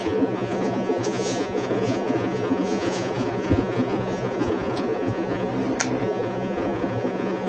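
A steady, even mechanical hum, with a few faint clicks and rustles as rubber resistance bands are stretched and handled.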